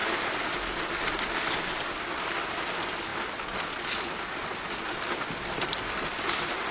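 Steady rain: a constant hiss with many separate drops ticking sharply on a surface.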